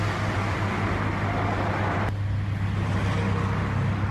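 Road traffic noise with a steady low engine hum; the rushing part of the noise cuts off abruptly about two seconds in while the hum carries on.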